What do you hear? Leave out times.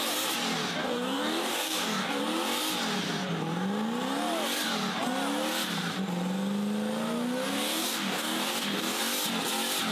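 Car engine revving hard, its pitch swinging up and down again and again.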